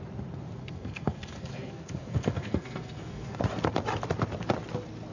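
A show-jumping horse's hooves cantering on arena sand, a run of short dull thuds that cluster in groups in the second half, over a steady low murmur of a large crowd.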